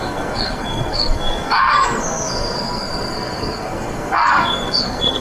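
Fox calling: short harsh cries repeated about every two and a half seconds, over birds chirping and a steady background hiss. The sound cuts off suddenly near the end.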